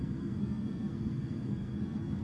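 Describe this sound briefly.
Steady cabin noise inside a Boeing 787-9 airliner taxiing after landing: a continuous low rumble and hum, with faint, even high-pitched tones above it.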